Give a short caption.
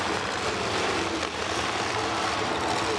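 Many demolition derby cars' engines running and revving together in a loud, steady din.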